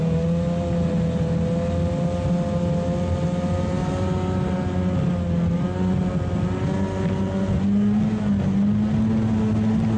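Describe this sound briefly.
Mercury Mark 28 two-stroke racing outboard running hard at high revs, pushing a small hydroplane at speed.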